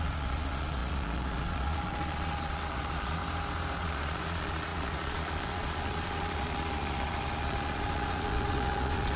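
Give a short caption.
Ford 4610 tractor's three-cylinder diesel engine running steadily under load, driving a wheat thresher through its PTO shaft, with a steady high whine from the running machinery over the engine.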